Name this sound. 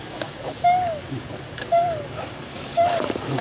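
monkey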